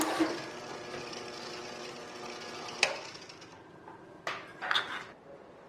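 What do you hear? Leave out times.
Milling machine spindle turning an adjustable circle cutter through aluminium sheet.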